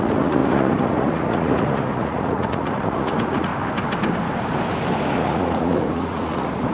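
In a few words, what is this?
wind noise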